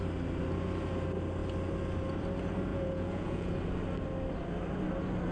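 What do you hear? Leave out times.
Komatsu PC210 hydraulic excavator's diesel engine running steadily.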